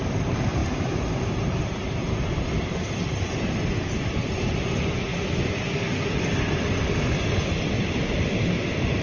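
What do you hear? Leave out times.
Alstom diesel-electric locomotive of the State Railway of Thailand pulling a passenger train slowly past at close range as it arrives to stop, its diesel engine running with a low drone. The passenger coaches follow, wheels rolling on the rails.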